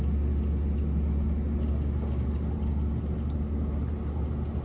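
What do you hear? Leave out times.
Steady low rumble and drone of a Northern Ireland Railways 4000 class diesel multiple unit running along the line, heard inside the carriage, with a few faint clicks now and then.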